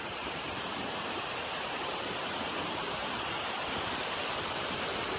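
Tall waterfall pouring onto boulders: a steady rushing noise of falling water that grows slightly louder.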